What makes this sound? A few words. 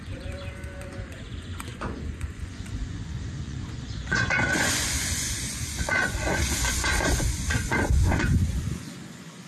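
turkey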